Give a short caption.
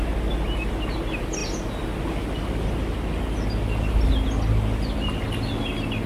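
Small birds chirping in short, scattered calls over the low, steady hum of the sailboat's motor as it runs along the canal.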